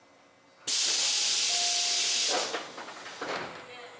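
A sudden loud hiss of compressed air from the stopped Tobu 8000 series train's pneumatic system starts about a second in. It holds for under two seconds, then fades away in a few smaller puffs.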